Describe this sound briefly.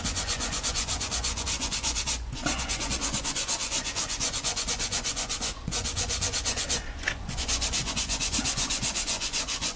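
A hand rubbing soft pastel into toothed pastel paper, blending a sky.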